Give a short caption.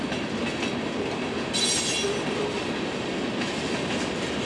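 Norfolk Southern freight cars, covered hoppers and boxcars, rolling steadily past with a continuous rumble and wheel clatter over the rail joints.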